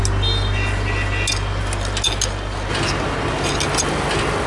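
Scattered light metallic clinks and taps of tools against a bicycle's frame and wheel, about half a dozen sharp ones, with a low steady hum underneath that fades out over the first three seconds.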